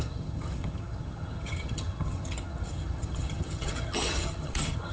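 Trading cards being handled on a table: faint sliding and rustling of cards, a brief hissing slide about four seconds in, and a sharp tap just after it.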